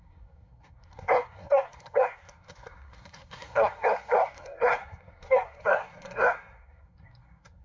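A dog barking in short, sharp barks: three in quick succession, a pause, then seven more.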